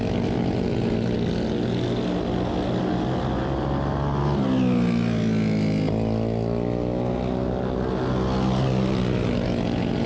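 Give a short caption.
Several big block open-class racing go-kart engines running hard around a dirt oval under green.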